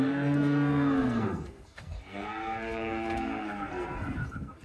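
Gyr cattle mooing: two long moos, the first louder, each rising and then falling in pitch.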